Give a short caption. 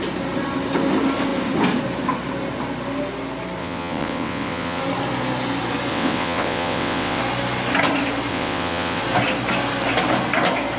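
Cat long-reach hydraulic excavator working: its diesel engine runs steadily under hydraulic hiss, while the bucket and boom knock and clank repeatedly against the earth bank.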